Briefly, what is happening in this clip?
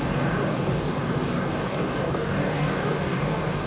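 JCB backhoe loader's diesel engine running steadily, with a thin high tone over it.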